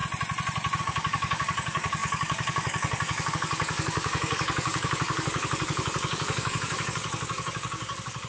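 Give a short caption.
Field Marshal 5 hp single-cylinder diesel engine on a homemade walk-behind mini tractor, running steadily under load as it works the field with an even, fast chugging beat.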